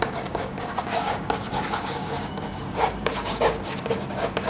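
Chalk writing on a blackboard: short scratching strokes and taps of the chalk, a few louder strokes about three seconds in.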